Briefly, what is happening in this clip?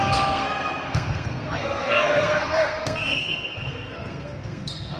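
Volleyball game in a large echoing gym: players' voices calling and talking indistinctly, with sharp smacks of the volleyball being hit or bounced and short high squeaks of sneakers on the hardwood floor.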